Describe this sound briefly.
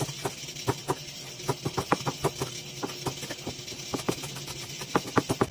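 Chef's knife chopping on a plastic cutting board, cutting through ham, carrot and green onion.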